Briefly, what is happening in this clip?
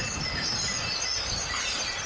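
Outdoor ambience.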